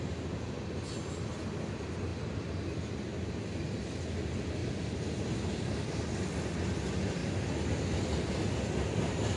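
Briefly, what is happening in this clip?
Freight cars of a long freight train rolling past, a steady rumble of steel wheels on the rails.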